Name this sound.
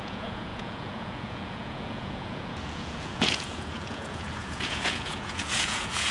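footsteps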